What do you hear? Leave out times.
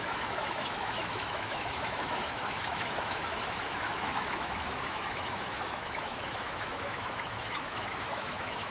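Steady rushing of floodwater in the swollen Daduru Oya river, an even hiss-like flow with no pauses.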